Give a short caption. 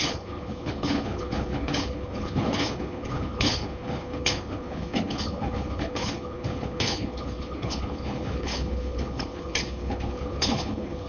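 Pressure cooker letting off steam.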